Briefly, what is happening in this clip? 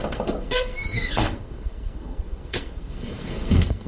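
Closet door being opened.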